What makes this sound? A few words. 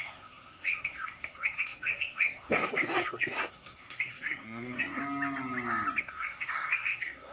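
birds, cow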